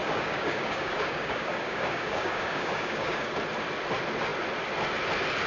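Bachmann OO gauge Jubilee model locomotive running along the track: a steady whirring rumble of its motor and wheels on the rails.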